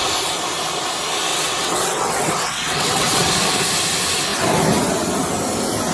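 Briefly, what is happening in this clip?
Gas heating torch flame hissing steadily as it heats a seized bearing collar on a fan shaft that is held under pressure in a hydraulic press. The hiss swells and eases a little as the flame is moved.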